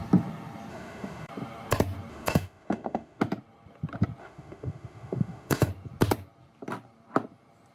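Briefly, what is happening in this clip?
Claw hammer driving nails into pine boards.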